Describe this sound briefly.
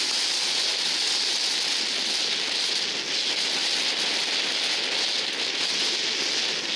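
Boeing RC-135's four turbofan engines running as the jet sits on the runway: a steady jet hiss.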